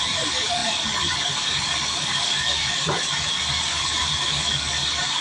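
Sawmill band saw running with a loud, steady, high-pitched noise as timber is fed through the blade, with a brief rising squeak about three seconds in.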